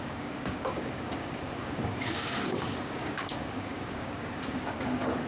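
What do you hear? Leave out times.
Kitchen work: scattered light clicks and knocks of utensils and dishes.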